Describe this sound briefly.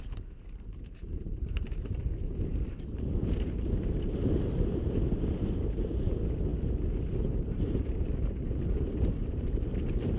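Wind buffeting an action camera's microphone on a mountain bike descending a dirt trail, with tyre noise and scattered knocks and rattles from the bike over rough ground.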